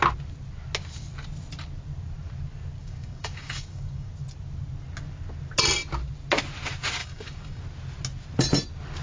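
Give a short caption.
A metal spoon clinking against a steel mug and food packaging being handled, with sharp clicks scattered through.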